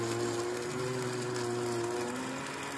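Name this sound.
blender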